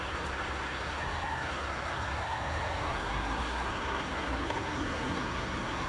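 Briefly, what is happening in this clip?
Honda CB1300 Super Bol d'Or's inline-four engine heard from the bike itself, pulling away and riding in city traffic, its pitch rising and falling with the throttle and gear changes, over steady wind and road noise.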